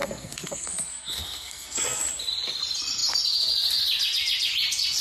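Songbirds singing, with a fast high trill of rapidly repeated notes starting about two and a half seconds in and carrying on; a few faint clicks.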